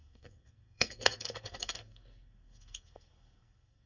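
Metal and plastic extruder die discs clicking and rattling as they are handled and set down on a wooden table. There is a sharp click about a second in, a quick run of small clicks, then one more click near the end.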